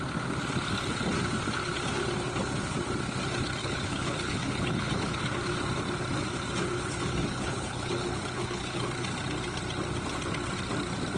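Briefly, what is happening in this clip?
Deutz D5006 tractor's air-cooled three-cylinder diesel engine running steadily while pulling and driving a round straw baler.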